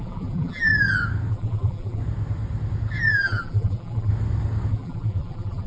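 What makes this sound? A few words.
magpie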